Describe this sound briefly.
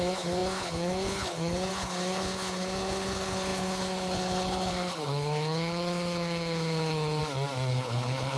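Chainsaw running hard and cutting wood. Its pitch sags and recovers several times as the chain bites under load.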